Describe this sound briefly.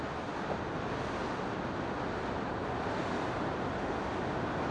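Waves breaking against the sea wall.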